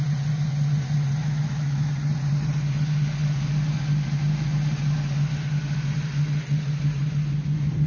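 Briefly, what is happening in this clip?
Radically cammed Chevrolet 350 small-block V8, bored to 377, idling steadily at a loud, even level with no revving.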